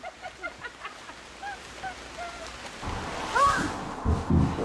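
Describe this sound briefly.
Startled screams and laughter from people being made to jump in scare pranks, with bits of talk in between.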